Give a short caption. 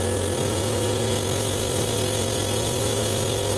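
Wood-Mizer LT40 band sawmill's engine running steadily under load while the band blade saws through a spalted maple log.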